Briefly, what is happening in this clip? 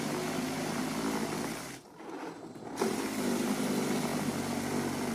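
Toro 60V cordless power shovel's brushless electric motor running, its rotor churning through and throwing snow.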